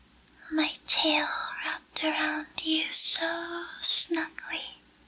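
A woman whispering softly in short broken phrases, from about half a second in to near the end; the words are not made out.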